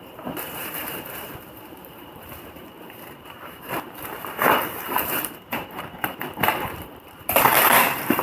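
Kraft paper mailer tube being cut with scissors and torn open by hand: irregular rustling, crinkling and ripping that starts about three and a half seconds in, loudest near the end.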